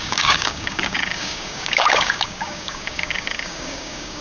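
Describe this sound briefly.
Steady buzzing of insects, with short splashes of water at intervals as food is washed by hand in a shallow stream.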